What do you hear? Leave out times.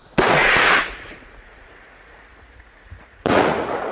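A Nico Rocket Strike finned rocket firing.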